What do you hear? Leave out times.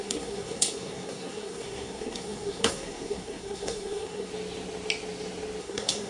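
Eating by hand and chewing: soft wet squishing.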